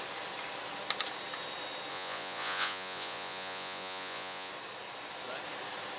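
A few short clicks and rustles from hands handling the cardboard and pins clamping a fish's fin, over a steady background hiss.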